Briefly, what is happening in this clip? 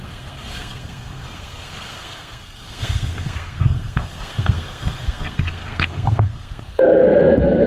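Water rushing and churning around an action camera held underwater beside a moving boat.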